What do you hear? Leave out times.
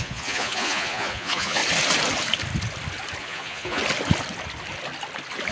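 Sea water lapping and trickling close by, a steady watery hiss with a few low gusts of wind on the microphone.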